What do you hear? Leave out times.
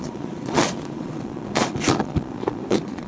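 Handling noises from a pair of white Reebok sneakers being picked up and set down on a table: a few scattered knocks and light rustles.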